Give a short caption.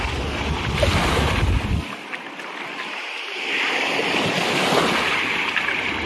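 Small sea waves breaking and washing up a sandy beach.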